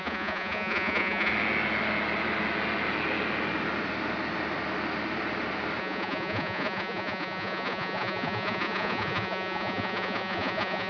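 Diesel engine of a wheeled heavy machine running steadily, with a faint steady high whine over it.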